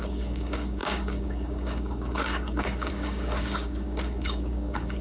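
A person chewing a crispy air-fried egg roll with its mouth close to the microphone, with one sharp crunch about a second in and a few softer crackles after it, over a steady low hum.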